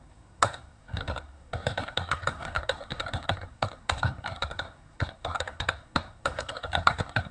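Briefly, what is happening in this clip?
Typing on a computer keyboard.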